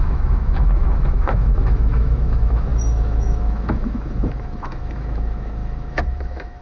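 Low rumble of a car rolling slowly over an uneven unpaved yard, heard from inside the cabin, with scattered knocks and clicks. It fades away near the end as the car comes to a stop, and a faint steady high tone becomes audible.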